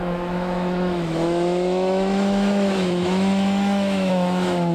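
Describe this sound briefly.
Turbocharged Subaru WRX STI rally car's flat-four engine driven hard, revving up and dropping back again and again through gear changes and throttle lifts.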